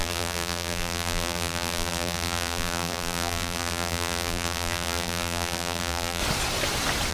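Shallow forest stream running over stones: a steady wash of water with scattered small splashes.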